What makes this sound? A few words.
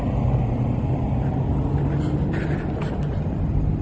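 engine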